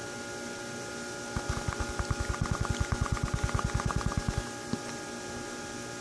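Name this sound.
gold pan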